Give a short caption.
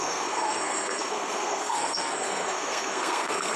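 Forest ambience.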